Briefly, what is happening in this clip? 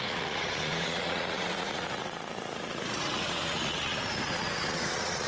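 Scania semi-truck with a refrigerated trailer pulling away and driving up close, its diesel engine running loud and heavy.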